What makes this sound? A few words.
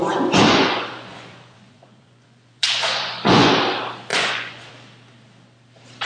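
thud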